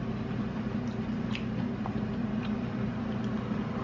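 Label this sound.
hum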